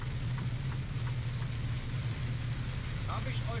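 Steady low drone of a truck's engine and tyres on a rain-wet motorway, heard from inside the cab, with a constant hiss of spray and rain over it.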